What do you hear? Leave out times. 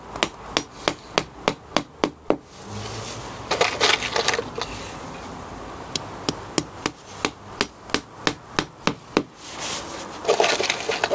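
Hammer driving a nail into the edge of artificial grass.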